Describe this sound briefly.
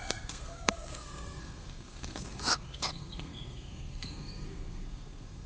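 Outdoor background with birds calling.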